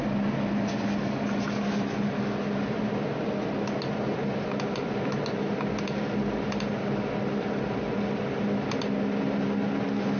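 Mouse button clicks from a wired optical gaming mouse, about ten sharp clicks, several in quick pairs, scattered through the middle of the stretch, over a steady low hum.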